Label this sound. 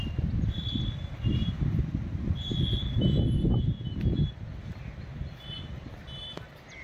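wind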